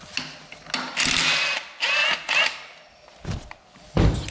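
Cordless drill whirring in short runs as it backs out bolts on top of a T5 manual transmission case, its pitch rising and falling. About four seconds in, a loud clunk as the drill is set down on the bench.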